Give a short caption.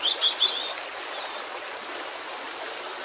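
Steady rushing of running water, like a stream, with short bird chirps now and then, a few of them in quick bunches.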